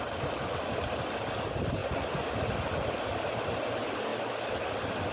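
Stormwater runoff gushing out of a culvert and churning into a grassy drainage ditch: a steady rush of water. Gusts of wind rumble on the microphone underneath.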